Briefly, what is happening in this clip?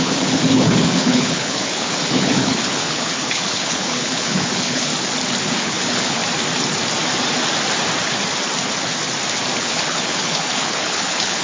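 Heavy rain falling steadily onto trees and puddled ground, an even hiss throughout.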